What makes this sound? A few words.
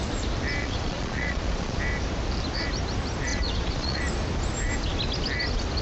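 bird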